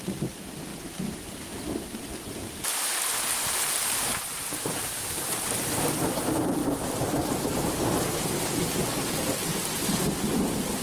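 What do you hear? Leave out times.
Thunder rumbling in long rolls over steadily falling rain during a thunderstorm.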